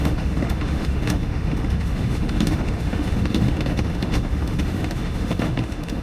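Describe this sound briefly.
Steady rain.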